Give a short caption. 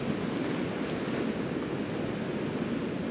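Steady rushing of flowing creek water, with wind buffeting the microphone.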